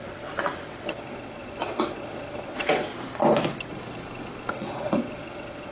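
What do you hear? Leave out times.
Sparse light taps, clicks and soft paper rustles from a fold-out paper leaflet and card being handled and unfolded over a cardboard box.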